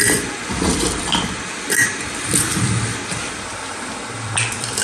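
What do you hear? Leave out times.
Small red berries dropped by hand from a wooden bowl into a glass teapot of loose tea.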